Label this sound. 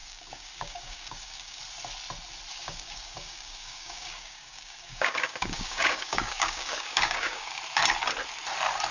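cooking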